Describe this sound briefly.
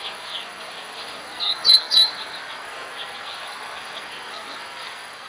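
Birds chirping and calling outdoors over a steady rushing noise.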